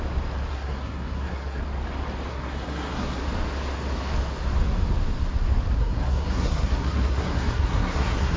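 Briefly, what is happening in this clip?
Sea waves washing against a rock wall, with wind rumbling on the microphone.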